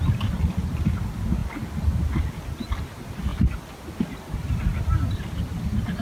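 A horse's hoofbeats on the sand footing of a dressage arena, faint and muffled under a low rumble. One sharp knock stands out about three and a half seconds in.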